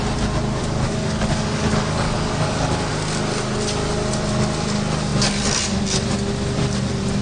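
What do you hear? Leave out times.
Lawn mower engine running steadily while mowing, with scattered short clicks over the engine note.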